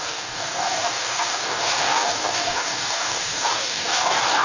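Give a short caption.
Kärcher vacuum cleaner running, its nozzle sucking coffee grounds off the burr of an espresso grinder: a steady rush of air that shifts as the nozzle moves over the burr.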